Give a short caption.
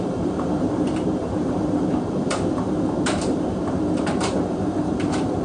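Hoover VHV680C vented tumble dryer running, its drum and fan giving a steady drone with a low hum.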